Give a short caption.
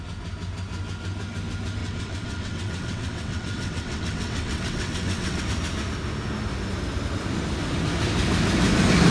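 A diesel-hauled Bangladesh Railway intercity passenger train approaches, growing steadily louder.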